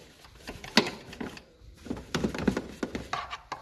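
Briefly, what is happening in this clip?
Stiff-bristled hand brush scrubbing degreaser foam over engine-bay panels: irregular scratchy strokes with sharp taps and clicks.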